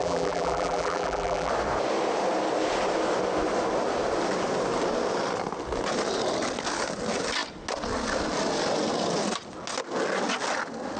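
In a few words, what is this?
skateboard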